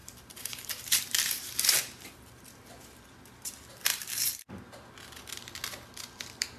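Dry papery onion skin being peeled and torn off by hand, crinkling and tearing in two short spells, followed by a few light clicks.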